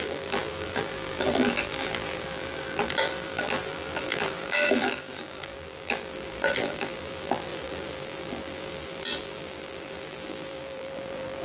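Steel spoon scraping and clinking against a pot as raw rice coated in tomato masala is gently stir-fried. The scrapes and knocks come irregularly, with a sharp knock about nine seconds in, after which the stirring stops. A faint steady hum runs underneath.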